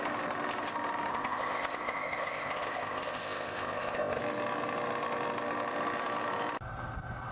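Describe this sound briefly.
A fishing vessel's engine and deck machinery running steadily, a continuous mechanical hum with a few held tones over a noisy wash.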